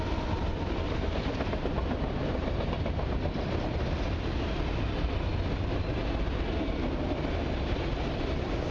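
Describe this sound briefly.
Canadian Pacific freight train passing at speed.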